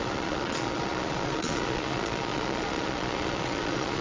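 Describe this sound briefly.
A few light clicks and taps, about five, spread over a steady low hiss: a laptop motherboard being wiggled free of its plastic base.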